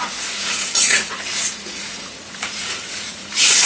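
Flat steel spatula scraping and clinking against a stainless steel kadai while stirring a watery curry, in short intermittent strokes, the longest and loudest scrape near the end.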